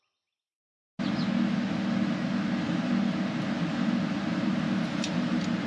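Steady mechanical drone of machinery running, cutting in suddenly about half a second in after a moment of silence.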